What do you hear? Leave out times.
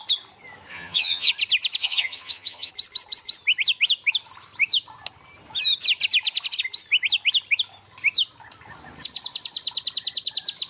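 White-rumped shama (murai batu) giving its kretekan, the agitated rattling call.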